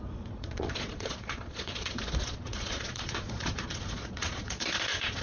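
Hands handling a sealed laptop retail box: a few light taps and scrapes against the box, then louder rustling and scraping from about four seconds in as she picks at its edges trying to open it.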